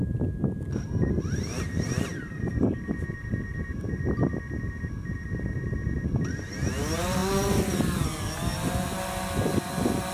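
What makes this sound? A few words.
drone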